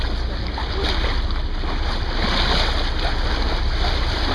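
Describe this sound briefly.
Water rushing along the hull of a moving boat, with a low steady engine hum and wind on the microphone.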